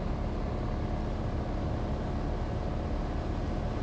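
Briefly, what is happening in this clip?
Cessna 182's piston engine and propeller running steadily in cruise, heard inside the cockpit as an even drone with a constant hum.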